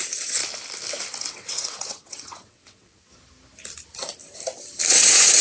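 Clear plastic bag crinkling as fidget toys are handled and packed into it: a stretch of crinkling at the start that fades out, a brief silence midway, then a louder burst of crinkling near the end.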